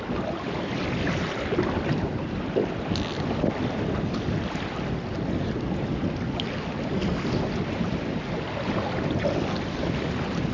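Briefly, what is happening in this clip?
Wind buffeting the microphone over the wash of choppy sea against a small boat's hull, with a few brief louder slaps.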